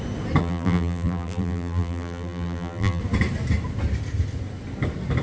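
Melbourne tram running by on the street rails: a steady low rumble, with several sharp clacks and knocks scattered through it.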